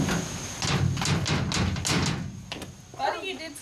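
A toddler's feet stamping on a metal bulkhead cellar door: about five hollow bangs in quick succession, followed by a voice near the end.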